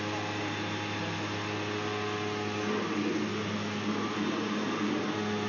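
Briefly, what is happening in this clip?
Flatbed CNC package-sample cutting machine running: a steady mechanical hum with a hiss, its tool head travelling along the gantry over the cutting table.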